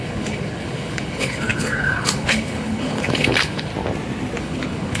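Steady outdoor background noise with a few sharp clicks, the loudest about halfway and two thirds of the way through, and a couple of short high chirps about a third of the way in.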